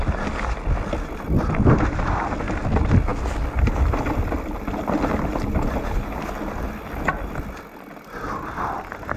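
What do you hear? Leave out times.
Mountain bike riding down a rocky dirt trail: tyres rolling and crunching over loose stones and gravel, the bike rattling over the bumps, with loud rushing noise on the microphone.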